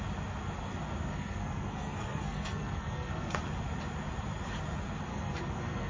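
Steady low rumble of outdoor noise, with sharp slaps about once a second from a jump rope striking the ground.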